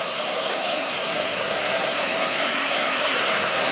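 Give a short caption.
Kenworth road train's diesel engine running as the truck pushes through floodwater, with the rush and splash of the water thrown off its wheels.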